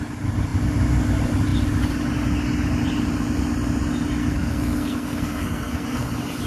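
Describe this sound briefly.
Steady mechanical hum over a low, uneven rumble.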